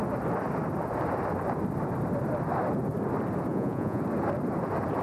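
Strong storm wind blowing hard across the microphone: a loud, steady rush of noise.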